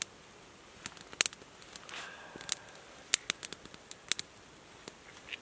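Small kindling fire of spruce twigs and dry splits just catching, with sharp, irregular snaps and clicks of twigs crackling and being laid on, about fifteen scattered through, and a brief rustle in the middle.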